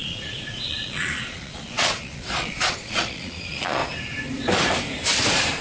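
Footsteps on a concrete driveway, starting about two seconds in at roughly two steps a second and getting louder as they approach. Faint bird chirps in the first second.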